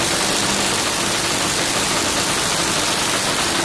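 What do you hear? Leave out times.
Loud, steady drone of a ship's running machinery, without let-up or clear rhythm.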